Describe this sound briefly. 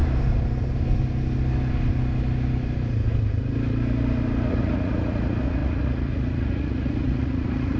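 Quad bike engine running steadily while riding, its pitch drifting slightly down and up with speed changes, over a heavy low rumble.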